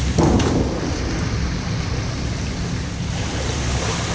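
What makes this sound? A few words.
splash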